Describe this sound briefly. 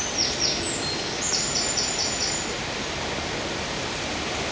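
A small songbird singing several short phrases of rapid, high repeated notes, over a steady outdoor background hiss.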